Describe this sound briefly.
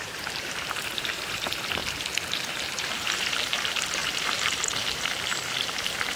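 Chicken pieces sizzling in a pan over an open fire: a rain-like hiss full of small crackles.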